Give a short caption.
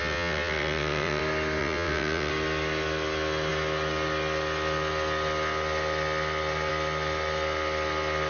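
Motorboat engine running at a steady speed under way, with the rush of water along the hull.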